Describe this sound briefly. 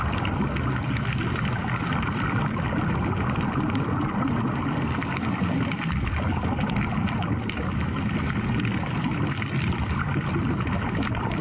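Steady underwater rumble with a hiss over it, heard through a camera submerged on a dive.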